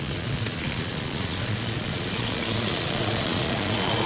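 Steady hum of a motor vehicle engine in the background, growing a little louder near the end, over an even hiss of outdoor noise.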